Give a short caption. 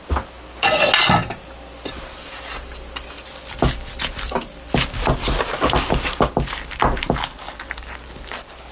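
A golden retriever panting steadily, in quick even breaths, with a few louder knocks and scrapes of dishes and a spatula as lasagna is served.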